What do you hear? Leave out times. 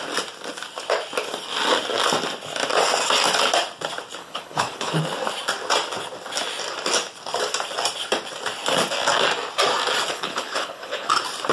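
Paperboard retail box being opened by hand: flaps and tuck tabs pulled and rubbed, making a continuous run of crinkling rustles and small clicks.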